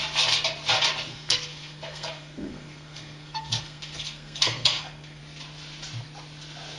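Two ferrets making short bursts of play noises and scuffling as they wrestle inside a front-loading washing machine drum. The bursts come in clusters, about half a second in and again around three and a half to four and a half seconds in.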